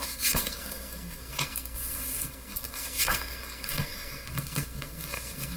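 A deck of tarot cards shuffled by hand: quiet rustling with a handful of short, sharp card snaps at irregular moments, the loudest about three seconds in.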